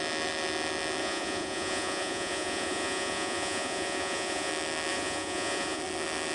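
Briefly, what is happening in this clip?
AC TIG welding arc from an Everlast 200DV on cast aluminum, a steady electric buzz held without a break as the torch is run over the toes of the finished weld beads.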